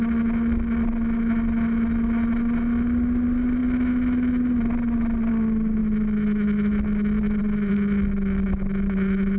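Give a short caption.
On-board sound of a Suzuki GSX-R1000 sport motorcycle's inline-four engine running hard under wind rush, holding a steady high note through the bends.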